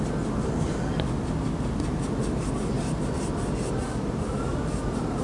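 Paintbrush stroking oil paint onto a painting: a run of short, soft brushing strokes over a steady low room hum.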